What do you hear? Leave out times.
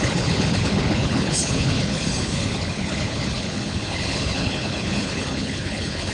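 Diesel freight locomotive's multi-chime air horn sounding three blasts, a long one, a short one and a long, loud one, as the lead units approach and pass. After the horn stops, the locomotives and a long string of intermodal container and trailer cars rumble and clatter by on the rails.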